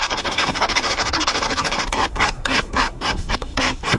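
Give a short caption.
Hand file scraping back and forth across a silver ring, filing its soldered joints flat. The strokes run on continuously.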